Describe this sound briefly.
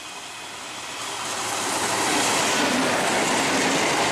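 An electric MEMU passenger train approaches and passes close by, its wheels running over the rails with a loud, dense rush of noise.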